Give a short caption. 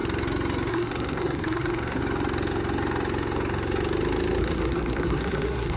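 Small petrol engine of a Hyundai walk-behind single-drum compaction roller running steadily.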